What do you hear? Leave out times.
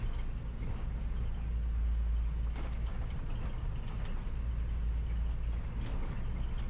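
Cabin noise from the upper deck of a London double-decker bus in motion.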